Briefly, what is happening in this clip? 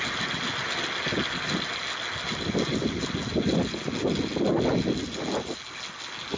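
Gusty wind rushing over the microphone around a spinning wind turbine, swelling and dying away in several gusts, with a faint steady high whine underneath.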